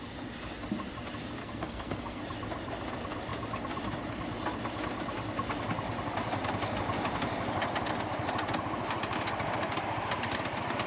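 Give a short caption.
Miniature live-steam locomotive getting under way with riders aboard: steam hissing with quick exhaust beats and wheels clicking on the rails, growing louder as it gathers pace.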